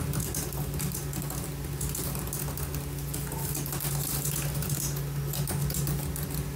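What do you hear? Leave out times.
Typing on a computer keyboard: rapid, irregular key clicks, faint, over a steady low hum.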